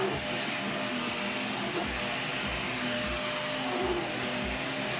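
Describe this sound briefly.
Bagless upright vacuum cleaner switching on.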